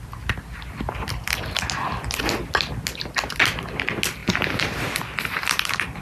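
Candy being chewed and crunched close to the microphone: a string of sharp, wet clicks and crunches, sparse at first and coming thicker from about one and a half seconds in.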